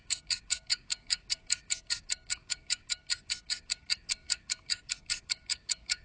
Unnamed Road, Malton, UK - pocket watch ticking number two ...
pocket watch ticking number two ... a waltham moon pocket watch made 1960s ... jrf contact mics attached to shell to olympus ls 14